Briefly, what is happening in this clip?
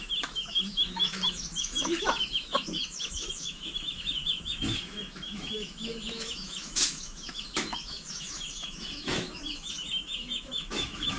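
Chickens clucking softly over a continuous rapid, high-pitched chirping, with scattered light clicks and scratches.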